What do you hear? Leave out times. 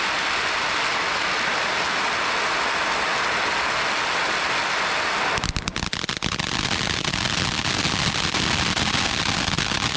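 Ground fountain firework spraying sparks with a steady hiss that slowly grows louder.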